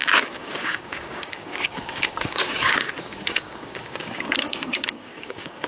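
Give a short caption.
Shock-corded pole frame of a folding camping chair clicking and clinking as it is handled, with a few short rustles and scrapes as a strap comes off the bundle.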